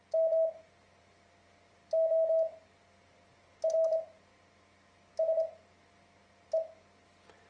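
Morse code sidetone beeping out the word MORSE, keyed with a paddle, at 20 words-per-minute character speed with 5 words-per-minute Farnsworth spacing. Five quick clusters of dits and dahs on one steady mid-pitched tone (M, O, R, S, E), each separated by a pause of over a second.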